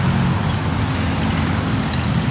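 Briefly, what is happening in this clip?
Road traffic noise.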